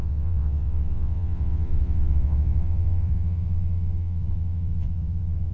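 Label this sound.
car engine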